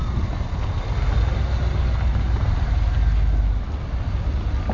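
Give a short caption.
Chevrolet C30 wrecker's engine running as the truck is driven slowly, a steady low rumble.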